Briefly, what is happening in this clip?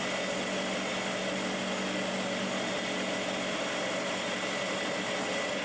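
Electric rotary hammer drill boring into concrete with a carbide bit, running steadily.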